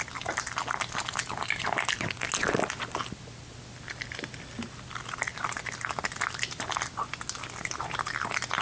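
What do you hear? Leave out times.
Bichon Frise eating from a ceramic bowl up close.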